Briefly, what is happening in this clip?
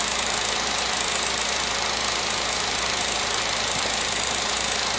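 16mm film projector running: a steady mechanical whirr with hiss, unchanging throughout.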